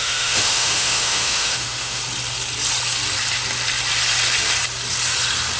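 Marinated T-bone steaks sizzling loudly in hot oil in a frying pan: the sizzle starts suddenly as the first steak goes in and swells again every couple of seconds as more steaks are laid in.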